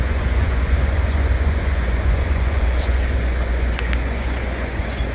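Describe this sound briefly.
A river passenger ship's engines running as it sails past close by, a steady low drone.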